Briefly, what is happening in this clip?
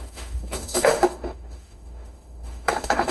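A kitten meowing over and over in short, high calls that come in several bouts, mixed with sharp clicks and scratchy clattering as a plastic toy ball and litter pellets are pawed around.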